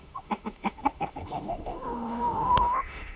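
Chickens clucking in a quick run of short calls, then one drawn-out call about one and a half seconds in that lasts about a second.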